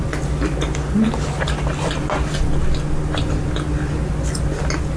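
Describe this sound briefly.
Close-miked chewing of soft tiramisu, with scattered light clicks and scrapes of a metal spoon against the clear dessert cup.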